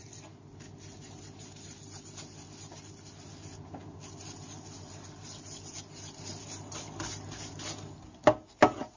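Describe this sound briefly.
Parts-washer pump humming steadily while solvent runs over a transmission manifold pressure switch plate to flush fine metal out of it.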